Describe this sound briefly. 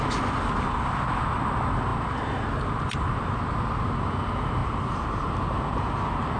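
Steady outdoor noise: wind buffeting the microphone over a constant rumble of distant road traffic.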